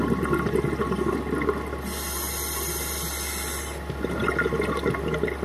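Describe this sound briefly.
A scuba diver breathing through a regulator underwater.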